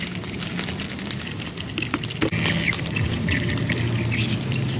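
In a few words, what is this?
fire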